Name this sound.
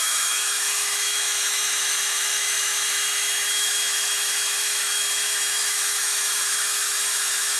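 hair dryer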